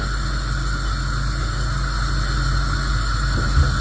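Steady low hiss of a lit gas stove burner under a pot of boiling water, with a faint hum underneath and one soft knock near the end.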